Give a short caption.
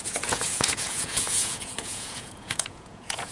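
Paper and card stock rustling and sliding as tags and cards are drawn from journal page pockets and a page is turned.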